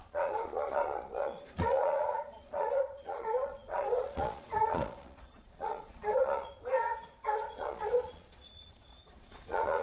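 A dog barking over and over in quick runs, with a couple of dull knocks in between.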